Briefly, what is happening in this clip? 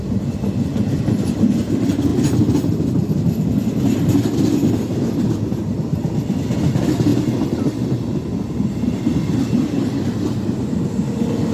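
Italian regional push-pull train of MD coaches, with an E.464 electric locomotive pushing at the rear, rolling past at close range. Its wheels rumble and click over the rail joints, and the rumble grows steadily louder as the train gathers speed and the locomotive draws near.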